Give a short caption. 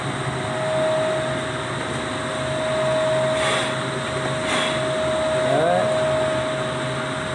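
Steady machine hum with a held mid-pitched tone, of the kind an air conditioner or fan makes.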